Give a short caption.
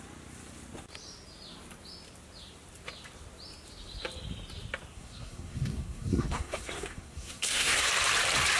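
Hands swishing and splashing moringa leaves in water in a stainless-steel basin.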